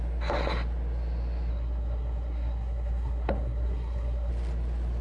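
Hands pressing and settling a glued wooden panel onto a wooden box: a short scraping rub about half a second in and a single light tap or click past three seconds, over a steady low hum.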